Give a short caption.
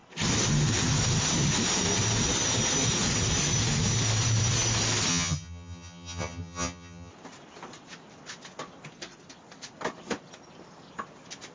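Handheld electric power tool cutting through aluminum sheet metal, its motor running with a steady high whine.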